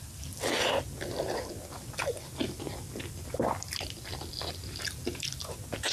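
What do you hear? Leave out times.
Close-up eating sounds: a person chewing and biting mouthfuls of rice and fish curry eaten by hand, with many sharp, irregular wet mouth clicks and crunches.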